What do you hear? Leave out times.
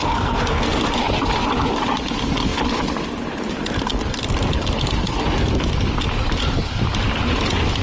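Mountain bike rolling fast down a dirt trail: tyres crunching and crackling over packed earth and loose leaves, the bike rattling, with wind buffeting the camera microphone.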